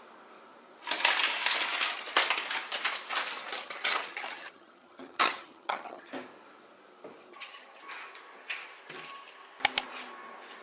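Household items being moved about on cupboard shelves: rustling of packaging and clinks of dishes, with scattered knocks and two sharp knocks close together near the end.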